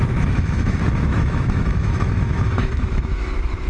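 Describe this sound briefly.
Motorcycle cruising at highway speed: heavy wind rumble on the bike-mounted microphone over the engine and tyre noise, with a steady drone.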